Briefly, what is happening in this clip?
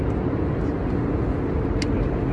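Airliner cabin noise.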